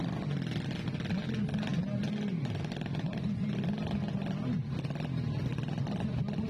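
Tuned four-stroke underbone drag bike engine of the 200 cc class, revving in place before a launch: its pitch rises and falls again and again as the throttle is blipped.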